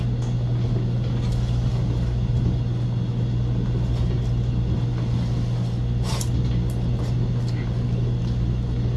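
A steady low hum with a few faint light clicks, the clearest a little before six and a half seconds in.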